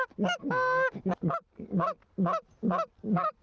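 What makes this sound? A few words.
goose call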